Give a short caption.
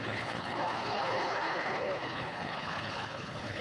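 A pack of solo grasstrack racing motorcycles with single-cylinder engines, running hard round the track. It is a loud, continuous engine noise made of many overlapping engine tones that shift a little in pitch as the riders go.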